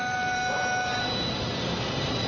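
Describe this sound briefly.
Mazak HCR-5000 machining center milling a metal block: the spindle turns a 50 mm face mill at 18,000 rpm with a steady high whine over cutting noise.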